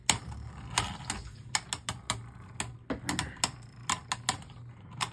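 Two Beyblade Burst spinning tops clacking against each other in a plastic stadium mid-battle: a run of irregular, sharp plastic-and-metal clicks, several a second.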